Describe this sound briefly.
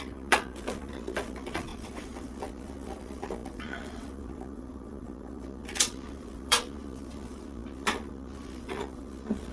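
Scattered light clicks and taps, with a few sharper knocks, from a flathead screwdriver working the screws out of an electrical service panel's metal cover. A steady low hum runs underneath.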